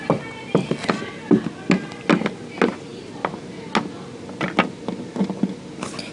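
Plastic Littlest Pet Shop toy figure tapping against a plastic dollhouse playset as it is moved by hand: a string of short, light clicks, about two or three a second and irregular.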